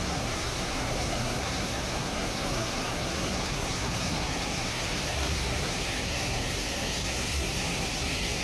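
Steady rushing of a waterfall's cascades over rocks, an even hiss with no breaks.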